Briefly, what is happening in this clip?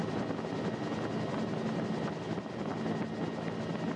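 Bell UH-1D Huey's main rotor and turboshaft engine heard from inside the cabin during an autorotation descent, with the rotor turned by the airflow rather than driven by engine power.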